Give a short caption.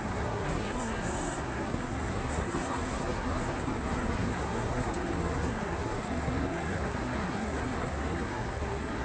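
Steady road and engine noise of a car cruising along a highway, heard from inside the cabin.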